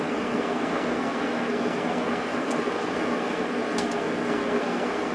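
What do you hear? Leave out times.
Steady hum of an opened-up Amiga 3000 computer running on the bench, its power-supply fan and drives whirring.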